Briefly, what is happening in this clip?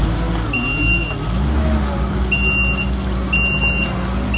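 Kubota SVL75-2 compact track loader's diesel engine running and revving up and down as it works a pile of demolition debris, with a few knocks.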